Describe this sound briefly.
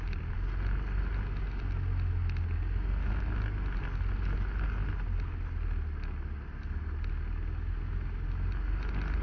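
Off-road vehicle running along a dirt trail, a steady engine note under a heavy low rumble.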